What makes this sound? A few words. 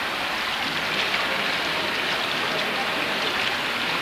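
running water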